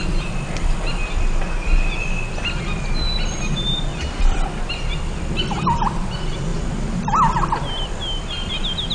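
A few short, raspy turkey calls in the second half, over steady songbird chirping, with a fast even songbird trill near the end.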